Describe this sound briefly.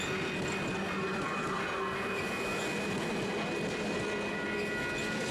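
Amtrak passenger cars rolling past close by at speed: a steady rush of steel wheels on rail with scattered clickety-clack over the rail joints.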